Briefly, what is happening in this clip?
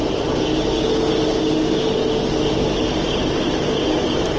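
Steady factory machinery noise with a constant drone of several hum tones, a forklift engine running among it.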